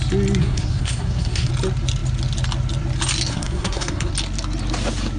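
Keys jangling with small clicks of handling, over a steady low hum.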